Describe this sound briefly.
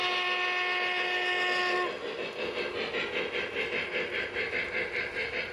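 Sound system of a Lionel Legacy brass hybrid 4-4-0 model steam locomotive blowing its steam whistle in the long-long-short-long grade-crossing pattern, the last blast the loudest.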